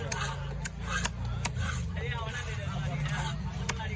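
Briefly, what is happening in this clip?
Sharp knocks of a knife and cleaver striking a wooden chopping block as fish is cut, repeated irregularly, over a busy market's background of voices and a low traffic rumble.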